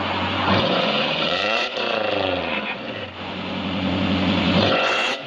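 Car engine blipped through an aftermarket racing exhaust, revving up and falling back several times. The revs are held highest about three and a half to four and a half seconds in, then drop near the end.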